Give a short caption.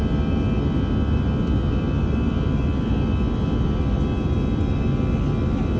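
Jet airliner's engines spooling up to takeoff power, heard from inside the cabin.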